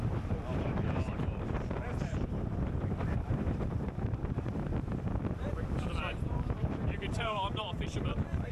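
Wind buffeting the microphone over the rush and splash of water as a small boat pounds through choppy sea, with spray coming over the side. Brief voices and laughter break through a few times.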